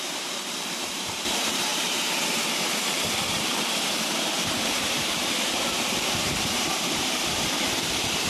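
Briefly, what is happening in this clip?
Waterfall pouring onto rocks close by.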